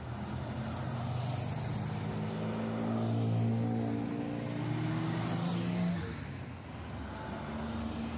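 Classic cars driving past one after another, their engines running steadily, loudest about three and a half seconds in.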